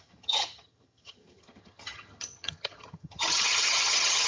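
Cordless power ratchet running steadily for about two seconds from past the middle, spinning a long bolt down through an AC bracket into the intake manifold until it is down tight. A few light metal clicks of handling come before it.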